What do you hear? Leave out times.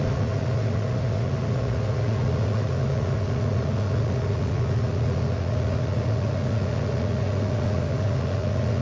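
A 2007 New Flyer D40LFR transit bus's Cummins ISL diesel engine runs with a steady drone at an even cruising speed, heard from inside the passenger cabin. Tyre and road noise sits under it, with no marked revving or gear change.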